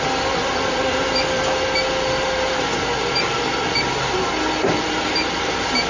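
Steady room hum from clinic equipment with faint high pips repeating about every two-thirds of a second, and a single sharp knock about four and a half seconds in.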